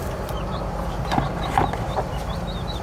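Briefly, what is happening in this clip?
Domestic chickens clucking.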